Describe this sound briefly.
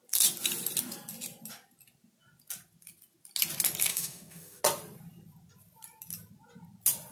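Eggs knocked against the rim of a stainless steel mixing bowl and cracked into it: a few sharp taps spread apart, with quieter handling clicks between.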